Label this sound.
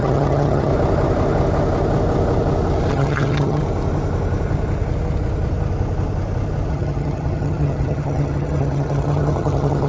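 bus engine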